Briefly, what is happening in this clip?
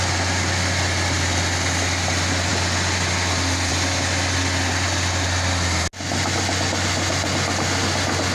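Caterpillar 320C hydraulic excavator's diesel engine running steadily with a low hum.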